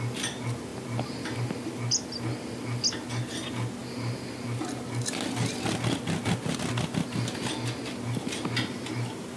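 Small caged finches giving short, high single chirps, with a spell of rapid clicking and rustling from about midway as the birds hop and flutter about the perches. A faint, regular low pulse, about two to three a second, runs underneath.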